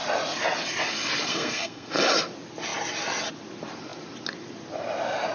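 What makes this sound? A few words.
marker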